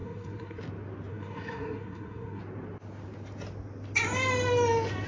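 House cat meowing: a faint short meow about one and a half seconds in, then a loud, longer meow about four and a half seconds in.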